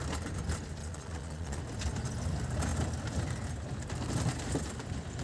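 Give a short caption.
Steady vehicle engine and tyre drone heard from inside the cab while driving on a rough unpaved dirt road, with scattered jolts and rattles from the bumpy surface.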